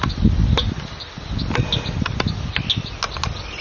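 Outdoor swamp ambience: scattered short bird chirps, a quick run of them near the end, over a low rumble. A few sharp clicks or knocks are heard, the loudest about one and a half seconds in.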